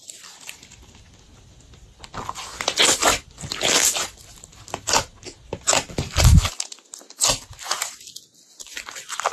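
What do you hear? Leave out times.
Hands kneading and squeezing glossy slime, giving irregular sticky pops, clicks and squelches in quick clusters with short pauses between.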